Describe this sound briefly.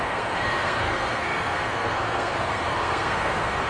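Boeing 757 rolling slowly on the runway with only its left jet engine running, the other shut down after a bird strike.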